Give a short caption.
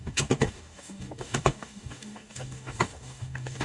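Scattered sharp clicks and knocks of objects being handled.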